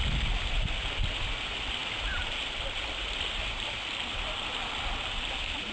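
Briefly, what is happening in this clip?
Steady rushing of flowing open water in a partly frozen stream.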